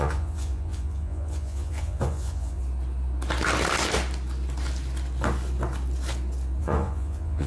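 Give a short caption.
A deck of tarot cards being shuffled by hand over a cloth-covered table.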